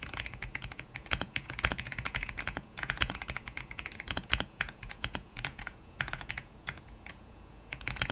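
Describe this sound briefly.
Typing on a Royal Kludge R75 mechanical keyboard with lubed RK Brown tactile switches: rapid keystrokes in runs, broken by a few short pauses.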